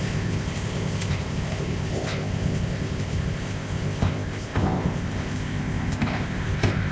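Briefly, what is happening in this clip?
Steady low hum of a vehicle engine running on the street.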